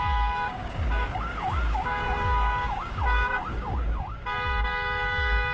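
Horns honking in a slow-moving convoy of cars and SUVs, with several short blasts and then one long held blast from about four seconds in. A siren wails in quick rising and falling sweeps, about two a second, from about a second in. A low thudding runs underneath.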